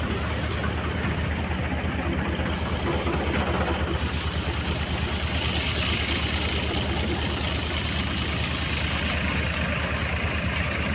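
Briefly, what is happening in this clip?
Massey Ferguson 245 tractor's three-cylinder diesel engine running steadily, driving a multicrop threshing machine, with an even pulsing beat to the engine.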